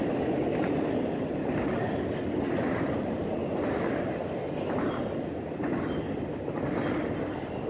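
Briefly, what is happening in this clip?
Norfolk Southern double-stack intermodal well cars rolling past, a loud steady rumble of steel wheels on rail with a regular clickety-clack as the trucks cross rail joints.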